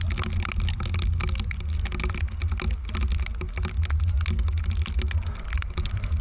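Wind buffeting a pole-mounted action camera as a loud steady low rumble, with frequent sharp ticks of raindrops striking its housing.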